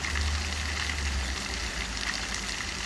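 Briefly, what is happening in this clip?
Steady hiss of running, splashing water.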